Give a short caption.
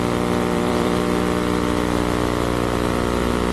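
Steady low electrical hum with a buzzy edge that does not change, and nothing else heard over it.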